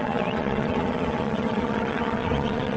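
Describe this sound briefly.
A distant engine drones with several steady pitches that slowly shift and fade. Faint, short, high chirps of small shorebirds sound over it.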